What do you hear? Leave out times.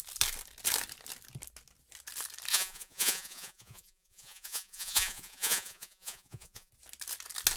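Trading card packs torn open by hand, their foil wrappers tearing and crinkling in repeated bursts.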